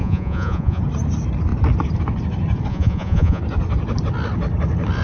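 Dog panting in short, soft breaths over a low rumble, with two brief knocks about a second and a half apart.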